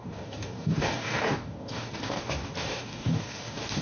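Scattered rustles and knocks of grocery packages being handled and set down, with one louder rustle about one and a half seconds in.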